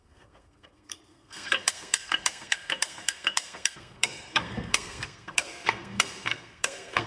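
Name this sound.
hammer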